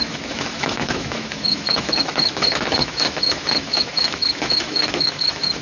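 Goats feeding on fresh-cut grass and leaves in a wooden trough: irregular crunching, tearing and rustling of leaves, with a few louder knocks about half a second in. A high-pitched chirp repeats about four times a second behind it.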